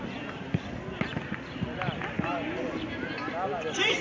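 Scattered voices of players and spectators calling out across an outdoor football pitch, with three sharp knocks in the first few seconds.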